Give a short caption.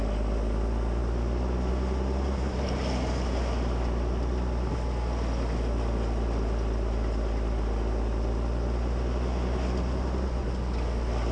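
Fendt 720 tractor's six-cylinder diesel engine running steadily under load while pushing heavy snow with a front plow.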